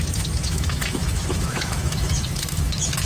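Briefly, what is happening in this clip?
Eggs frying in a steel pan on a portable gas camp stove: irregular crackling and spitting, with a metal spatula scraping and tapping the pan now and then.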